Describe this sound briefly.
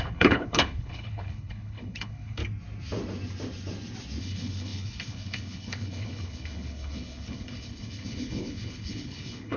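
Rubber upper radiator hose being pried and twisted off the radiator's metal outlet neck with a hose pick. It makes rubbing and scraping sounds.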